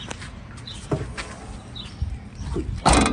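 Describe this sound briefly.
Small birds chirping in short repeated falling notes, with faint clicks and handling rustles.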